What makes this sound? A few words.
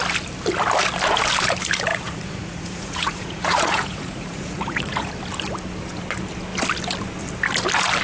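water splashing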